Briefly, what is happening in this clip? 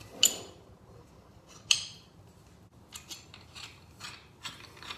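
A wrench clinking against a metal fitting as it is worked loose from a clutch slave cylinder. Scattered light taps.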